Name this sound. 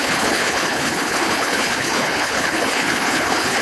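rain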